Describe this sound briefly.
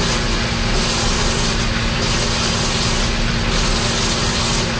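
Kitchen faucet running steadily into a sink, water splashing over potatoes being washed by hand under the stream.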